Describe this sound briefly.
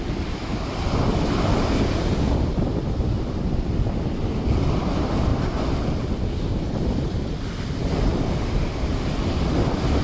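Small surf waves breaking and washing up a sandy beach.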